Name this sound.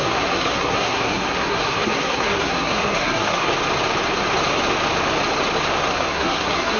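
traffic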